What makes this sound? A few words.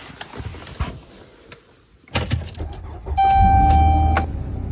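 handling noise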